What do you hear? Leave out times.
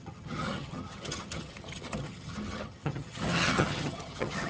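Yellow Romex (non-metallic sheathed) cable being pulled by gloved hands through a drop ceiling.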